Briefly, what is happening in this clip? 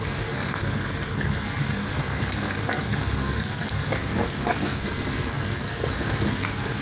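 Near-boiling water from an overheated barn hot water heater, above 90 °C, sputtering and bubbling with steam into a plastic tub. It makes a steady hiss full of crackles.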